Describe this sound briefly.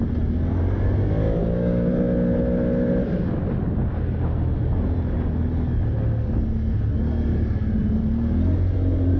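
ATV engine running steadily under way on a dirt trail.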